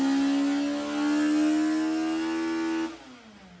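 Car engine revving, its note climbing slowly and held loud, then backing off about three seconds in as the pitch falls away.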